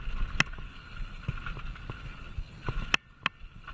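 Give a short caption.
2020 Polygon Siskiu D7 full-suspension mountain bike running down a rocky dirt trail: the tyres rumble over dirt and rock while the bike rattles and knocks over the bumps, with a steady high buzz underneath.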